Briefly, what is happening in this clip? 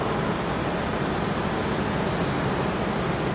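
Steady background noise: an even hiss with a low hum underneath, unchanging throughout.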